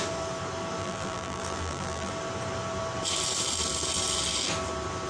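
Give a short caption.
Electric arc welding with a stick electrode on thin steel strip.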